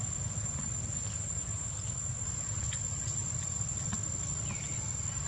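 Outdoor ambience: a steady high insect drone over a low rumble, with a few faint clicks and a short falling chirp about four and a half seconds in.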